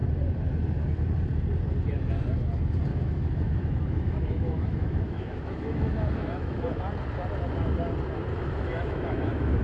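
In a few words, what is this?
dirt bike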